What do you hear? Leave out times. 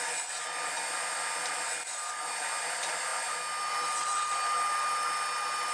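Table saw running and cutting wood.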